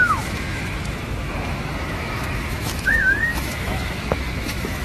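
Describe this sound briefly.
A sheepdog handler's whistle commands to a working border collie.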